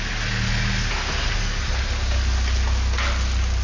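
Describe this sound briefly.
Street traffic.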